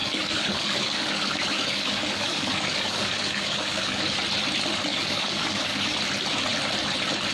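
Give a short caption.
Water pouring from pipe outlets into a small koi pond: a steady, unbroken splashing trickle.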